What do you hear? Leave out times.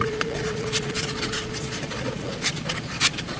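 Felt-tip marker drawing on construction paper: faint scratchy strokes.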